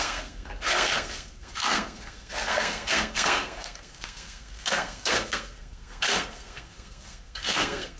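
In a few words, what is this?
shovel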